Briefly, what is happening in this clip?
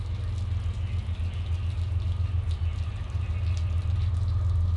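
A freight train passing, its cars and wheels rumbling on the rails.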